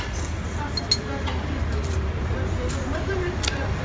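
Steady low rumble of buses and street traffic, with a few short clinks of a spoon against a soup bowl, the sharpest about a second in. Quiet voices in the background.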